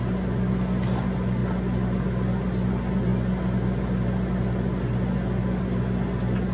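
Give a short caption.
Steady low electrical hum, with a few faint clicks as nacho chips are picked from the plate.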